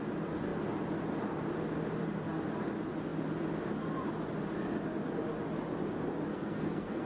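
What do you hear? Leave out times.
R142A subway train standing at the platform with its doors open, giving off a steady hum and rush of noise.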